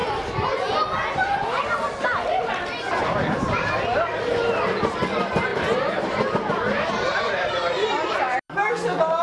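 A crowd of children chattering and calling out all at once, a dense babble of overlapping young voices with no single speaker standing out. The babble breaks off suddenly for a moment near the end.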